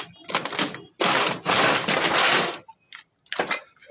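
Fire debris crunching and scraping in two noisy stretches, the second longer, followed by a few sharp clicks near the end.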